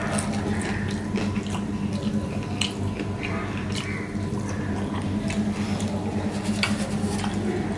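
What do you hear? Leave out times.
Close-up eating sounds: wet chewing and lip smacking as rice is eaten by hand, with fingers squishing and mixing the rice on a steel plate. Many short wet clicks over a steady low hum.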